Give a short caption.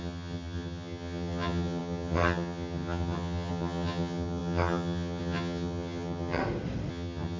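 Bitter gourd being stir-fried with pork and egg in a frying pan.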